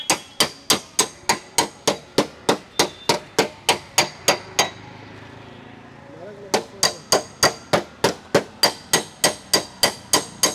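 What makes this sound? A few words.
dent repair tapping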